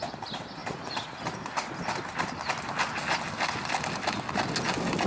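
A horse trotting in hand on a hard dirt track: a steady, even clip-clop of hoofbeats that grows louder as the horse approaches.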